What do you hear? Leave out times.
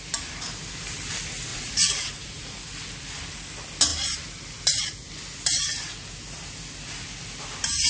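Grated carrots sizzling in ghee in an iron kadhai, a metal spatula stirring and scraping against the pan in about a dozen irregular strokes over a steady hiss; the carrots are being sautéed in ghee before milk goes in.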